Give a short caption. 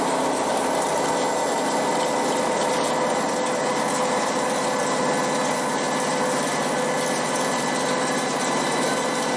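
Toshiba BTD-110H.R16 horizontal boring mill running with its spindle turning a disc-shaped cutter: a steady machine hum with several steady high tones.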